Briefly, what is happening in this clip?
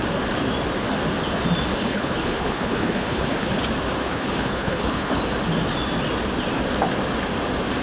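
Steady rushing hiss of air from portable evaporative air coolers' fans, with a few faint clicks.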